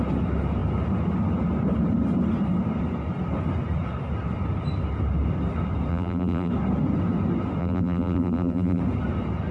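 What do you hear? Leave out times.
Steady running noise inside a coach of the Joglosemarkerto passenger train moving at speed: an even rumble of wheels on the rails.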